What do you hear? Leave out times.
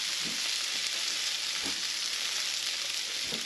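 Food sizzling steadily in a hot frying pan, with scattered light clicks and scrapes as pieces are moved around with a utensil.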